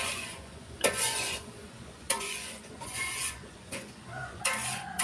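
A metal spatula scraping and stirring chicken and vegetables through coconut-milk broth in a large metal wok. It makes a scraping stroke about once a second, some strokes leaving a brief metallic ring from the pan.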